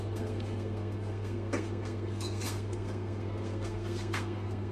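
Steady low electrical hum of a milk vending machine running, with a few light clicks and clinks from a glass bottle being handled.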